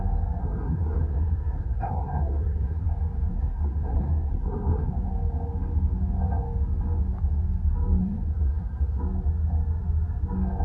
Vyžuonos, Lithuania, study of high voltage pole
contact microphones on high voltage pole's support wire and earthing wire. day is quite windy so there are a lot of sounds.
Utenos rajono savivaldybė, Utenos apskritis, Lietuva, 1 November 2019, 15:15